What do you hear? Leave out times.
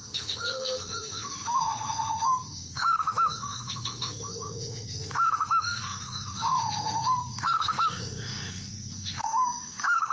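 Male zebra dove cooing.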